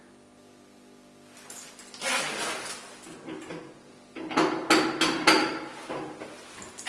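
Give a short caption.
Irregular knocks and metallic clatter.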